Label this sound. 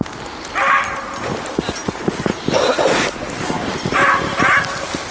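dog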